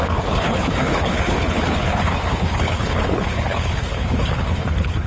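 Engine of a modified off-road 4x4 running steadily at low revs as the truck crawls through deep mud, with scattered small knocks and crackles over it.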